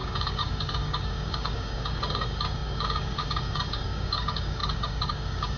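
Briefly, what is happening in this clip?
Quantum ProDrive hard drive seeking while the Macintosh LC II boots: rapid, irregular clusters of light clicks, the 'popcorny' sound these drives make, a sign of the drive working normally. A low steady hum from the running machine sits beneath.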